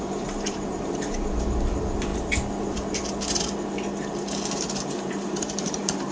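Chef's knife slicing along a ladyfish's back on a plastic cutting board: soft scraping with scattered light clicks as the blade works past the centre bone, over a steady low hum.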